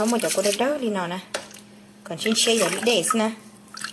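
A woman talking, with a quieter pause in the middle broken by a single short click. Faint sloshing of rice being stirred by hand in a basin of water.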